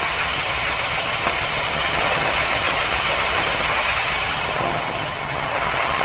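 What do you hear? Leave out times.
Black Cat Turbo Wheel firework spinning and spraying sparks.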